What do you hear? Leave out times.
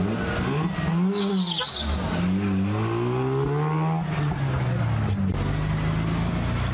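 Car engines revving as cars pull away one after another: several rises and falls in engine pitch.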